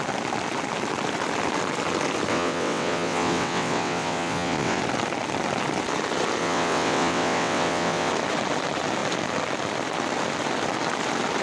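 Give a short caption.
Heavy rain pouring steadily onto paving and puddles.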